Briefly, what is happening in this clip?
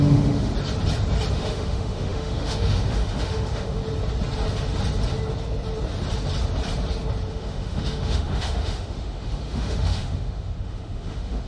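Diesel-hauled freight train of flat wagons passing close by on a curve, its rumble growing louder.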